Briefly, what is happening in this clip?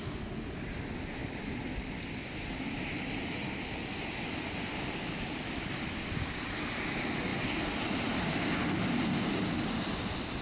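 Ocean waves breaking and washing up the shore, with two swells.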